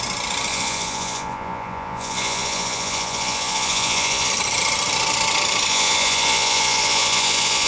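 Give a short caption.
Turning tool cutting the inside of a spinning alder plate on a wood lathe.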